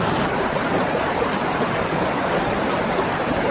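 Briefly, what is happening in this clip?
Small rocky stream rushing over low cascades: a steady wash of running water.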